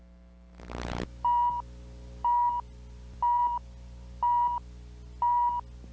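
A short burst of noise, then five short, identical high beeps, one each second, over a steady low hum. This is the countdown tone of a videotape leader.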